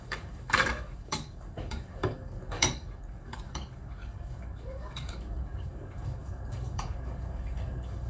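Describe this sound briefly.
Metal fork and spoon clinking against a small glass bowl while eating noodle soup.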